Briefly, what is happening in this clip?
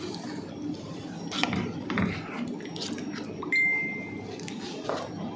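Metal spoon stirring chicken curry in a stainless steel pot, with scattered scrapes and clinks of the spoon against the pot.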